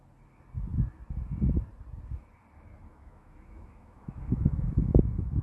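Low, irregular rumbling noise on the microphone in two spells, one near the start and a louder one near the end.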